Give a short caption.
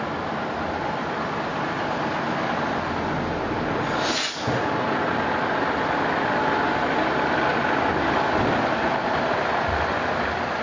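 Diesel engine of a crane lorry running at idle close by, a steady rumble and hum.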